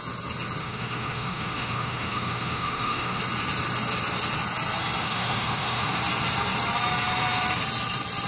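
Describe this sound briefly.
Model-railroad sound from an MRC Sound and Power 7000 power pack with momentum set: a mechanical whir with hiss whose pitch slowly rises as the power ramps up gradually.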